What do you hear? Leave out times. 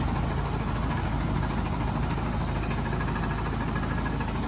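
Land Rover Defender 110's diesel engine idling steadily, a low even hum.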